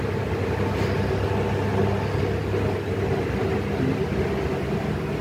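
A steady mechanical hum running evenly, with no distinct clicks or knocks standing out.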